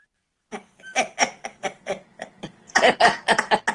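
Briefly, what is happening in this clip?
Two women laughing.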